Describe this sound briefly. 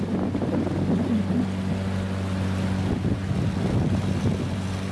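Small boat's motor running steadily, a constant low hum, with irregular gusts of wind noise on the microphone.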